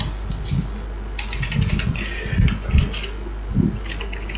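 Typing on a computer keyboard: irregular keystrokes with short pauses, some landing with a dull knock.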